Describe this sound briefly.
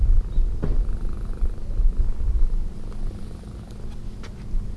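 Domestic cat purring steadily close up while being stroked, a sign that it is content.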